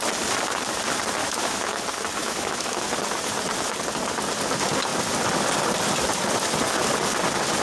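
Hail mixed with rain coming down hard: a dense, steady hiss of rain, with many sharp ticks of hailstones striking the ground and the van.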